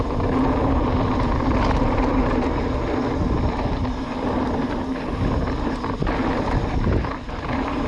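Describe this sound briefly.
Mountain bike ridden down a dirt jump trail: continuous rolling noise of the tyres on dirt with a steady whirr and rattle from the bike, dipping briefly a few times.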